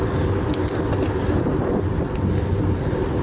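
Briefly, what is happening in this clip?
Steady rush of wind on the microphone mixed with the hum of road-bike tyres on pavement, ridden at about 21–28 km/h.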